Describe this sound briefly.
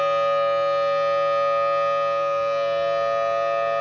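Federal Signal Thunderbolt 1003 siren sounding a steady full-alert tone, holding one pitch and one level throughout. Its broken rotator leaves the horn fixed, so the sound does not swell and fade as it would when rotating, and its blower is wonky sounding.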